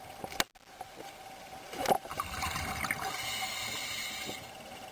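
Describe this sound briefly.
Underwater handling noise from a camera in its housing as it moves among submerged branches.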